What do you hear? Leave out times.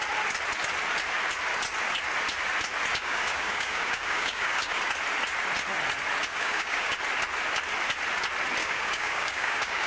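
A theatre audience applauding steadily: dense, sustained hand-clapping from a large crowd.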